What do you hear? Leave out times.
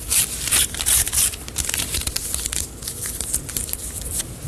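A piece of paper torn and crinkled by hand in a run of short rips.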